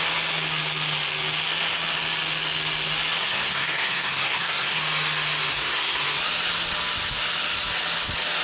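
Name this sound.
angle grinder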